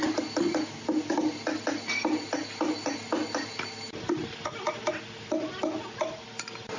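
Metal ratchet clicking at a steady pace, about four clicks a second, while the cable around a big log is worked. It stops about six and a half seconds in, and a steady machine hum follows.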